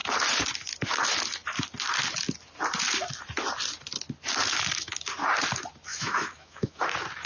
When the temperature was many days under the zero and the snow fell quite a few days ago, this clip is interesting because it combines the sound of snow and ice beneath it. Nice snow and crispy ice recordings!
Zoom H4n PRO
Internal Mics